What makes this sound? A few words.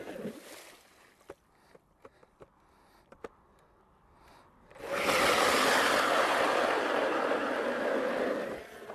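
ice auger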